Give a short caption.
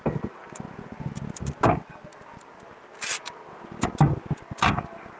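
Scattered knocks and clinks of a steel blade, cut from a truck leaf spring, being handled against a wooden board and rebar jig.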